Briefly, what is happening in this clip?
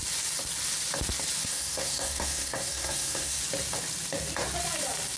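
Chopped onions sizzling in hot oil in a metal wok, stirred with a slotted metal spoon that clicks and scrapes against the pan again and again.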